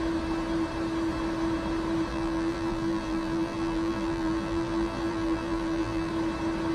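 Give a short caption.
DMG MORI DMU-50 five-axis mill cutting a metal block at a high feed rate (1600 inches per minute) with a Kennametal cutter under flood coolant. A steady pitched tone from the cut sits over a constant wash of spray noise, unbroken throughout.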